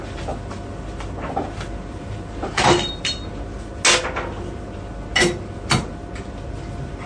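A handful of sharp metallic clinks and knocks, about five spread over a few seconds, the loudest a little after three and a half seconds in: copper pipe and metal tools being handled and set up at a bench vice.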